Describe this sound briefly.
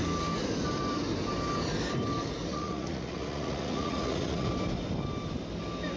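Dump truck reversing, its backup alarm beeping steadily over the diesel engine running.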